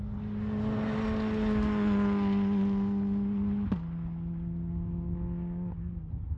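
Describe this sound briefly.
Opel ADAM rally car passing at speed on a gravel stage.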